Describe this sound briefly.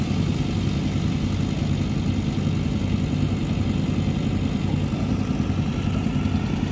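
Heavy diesel engine of a MAN 540 heavy-haul truck running steadily.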